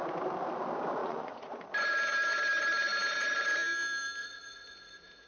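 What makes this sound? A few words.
telephone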